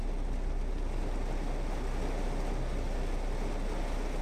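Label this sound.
rain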